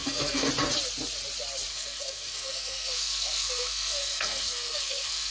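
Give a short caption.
Chopped onion and garlic sizzling in olive oil in a non-stick frying pan with a steady hiss, stirred with a wooden spoon.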